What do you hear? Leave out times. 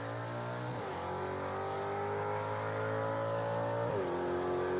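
First-generation Chevrolet Camaro drag car rumbling at the line.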